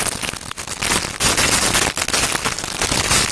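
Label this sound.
fabric rustling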